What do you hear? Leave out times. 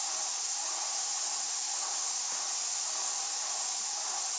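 Airless paint sprayer spraying emulsion paint.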